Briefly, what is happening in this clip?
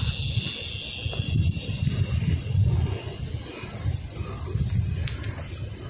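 Forest insects calling.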